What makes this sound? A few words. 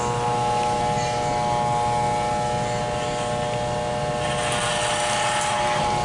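hair clippers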